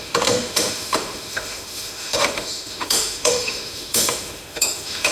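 Steel hex key clicking and clinking against the tight Allen bolts and cylinder head of a Honda TRX300 engine as it is worked by hand. About ten sharp metal ticks, irregularly spaced.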